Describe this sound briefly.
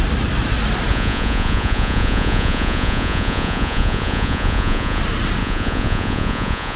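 Steady city-street ambience in rain.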